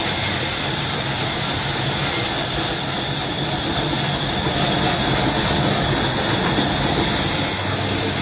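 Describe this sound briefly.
Sawmill band saw ripping a crooked mango log lengthwise: a steady machine noise with a strong high hiss from the blade in the wood, the hiss dropping back and returning a few times.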